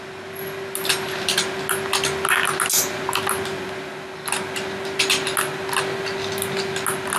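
Computer keyboard keys and mouse buttons clicking in irregular runs, starting about half a second in and densest a couple of seconds later. A faint steady hum sits underneath.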